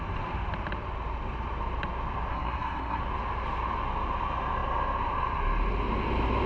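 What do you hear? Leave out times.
Motorcycle riding on the road.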